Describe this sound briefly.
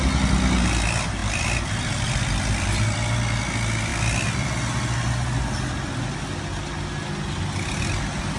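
Diesel engines of a farm tractor and a ten-wheel dump truck running together under load.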